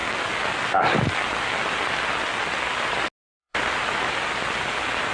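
Steady hiss of an old film soundtrack, with one short spoken word about half a second in. The sound drops out completely for about a third of a second a little past the middle.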